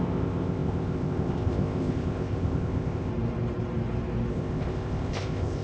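A steady low mechanical hum with a few fixed tones, like a running motor or fan. A brief rustle sounds about five seconds in.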